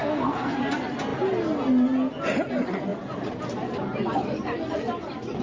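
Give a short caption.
Indistinct chatter of many diners talking at once in a busy restaurant dining room.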